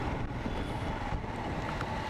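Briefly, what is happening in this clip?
Motorcycle engine running with road noise while riding, picked up by an action camera's external microphone.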